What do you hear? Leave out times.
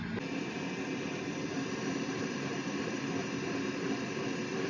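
Hydraulic press pump motor running steadily as the ram presses down on a truck front axle beam.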